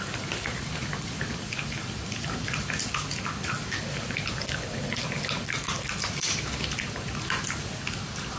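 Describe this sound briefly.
Italian greyhound chewing a dried pig ear: scattered small crunches and crackles, with a few louder sharp cracks.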